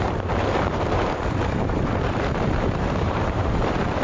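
Wind buffeting the phone's microphone as a Hero motor scooter is ridden along at speed, with the scooter's engine running underneath the rush of air.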